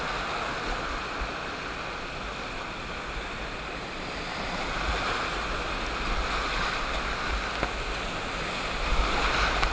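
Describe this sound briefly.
Whitewater rapids rushing steadily around a kayak, heard from just above the water.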